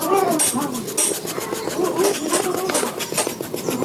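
Pencil shading strokes on paper, quiet: two sharper scratching strokes about half a second and a second in, then fainter scraping.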